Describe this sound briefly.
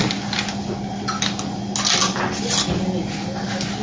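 Steady low room hum with a few light knocks and clinks from utensils being handled.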